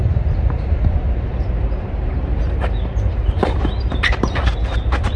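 A tennis racket strikes the ball on a forehand with one sharp pock a little after halfway through, a fainter hit or bounce coming about a second before it. Quick footsteps then scuff and patter on the clay court.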